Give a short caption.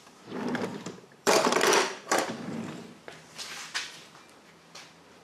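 Footsteps and camera-handling knocks of someone walking into a house and through a small room.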